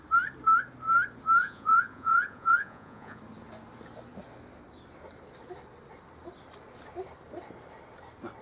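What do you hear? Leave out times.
Cretan hound puppies whining and yipping as they tug at a hare skin.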